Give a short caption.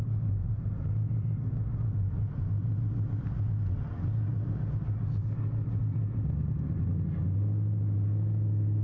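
Ford Mustang GT's 5.0 Coyote V8 with a dump exhaust, heard from inside the cabin. It runs at a steady low drone.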